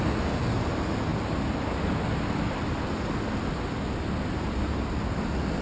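Steady rush of wind and road noise picked up by a GoPro on a moving fixed-gear bicycle, with a low rumble underneath.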